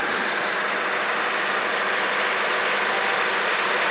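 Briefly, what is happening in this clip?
A steady mechanical engine sound with a strong hiss.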